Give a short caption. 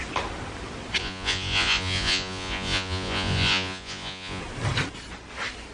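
Household handling sounds: a run of light knocks and clicks as objects are lifted off and set down, and short rustles of paper and tape being peeled off a wall.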